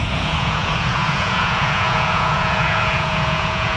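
Jet airliner's turbofan engines running steadily at taxi power, with a faint thin whine about halfway through.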